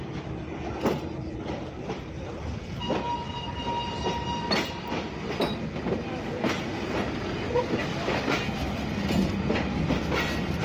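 Vintage Italian State Railways 'Centoporte' passenger carriages rolling slowly past at close range: a low rumble with irregular clacks of the wheels over the rail joints. It gets louder toward the end. A steady high tone sounds for about two seconds around three seconds in.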